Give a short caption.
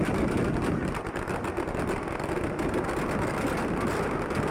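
A large fireworks display going off in a dense, continuous crackling din, many firecrackers and shells exploding together with no gap between them.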